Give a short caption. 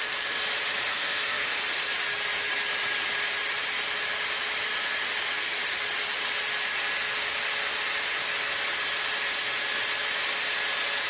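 A motor-driven drain-cleaning machine running steadily.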